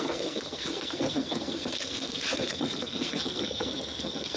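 Child's wagon rolling over gravel and grass, its wheels crunching and rattling in an irregular patter, with a faint steady high tone behind.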